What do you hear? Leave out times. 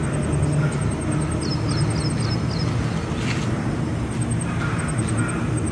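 Outdoor background noise.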